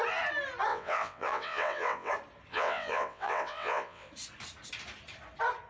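A dog giving a quick run of short excited whines and yips, each cry bending in pitch. They come thick and fast for about four seconds, then thin out to a few separate cries.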